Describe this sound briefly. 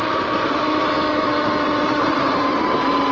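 Electric bike motor whining while riding on a dirt trail.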